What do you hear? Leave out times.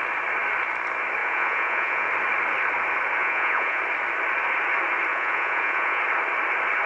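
Icom IC-R8500 communications receiver in upper sideband on the 3 MHz shortwave band, putting out steady static hiss.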